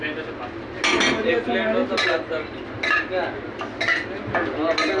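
Steel spoon and ladle clinking and clanking against steel pots and tumblers while toppings are spooned out, a sharp ringing clank about once a second.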